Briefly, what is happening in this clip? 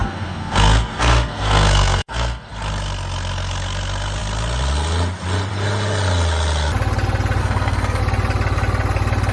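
Tractor engine running.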